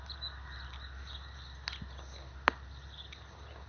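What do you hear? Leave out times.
Open-field outdoor ambience: a low steady rumble with faint high chirps of insects and birds in the background.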